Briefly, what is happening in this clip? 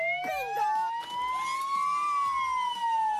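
Police siren in a slow wail. Its pitch falls.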